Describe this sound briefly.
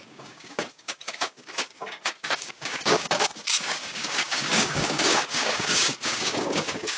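A cardboard welder carton being handled and pulled off, with plastic packing straps stripped away: a run of irregular knocks, scrapes and rustles.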